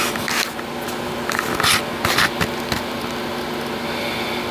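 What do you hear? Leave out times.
Miniature pinscher puppies scrambling about a plastic tub lined with fleece bedding: scattered light clicks and scratches of small claws and rustling of the bedding, in irregular clusters.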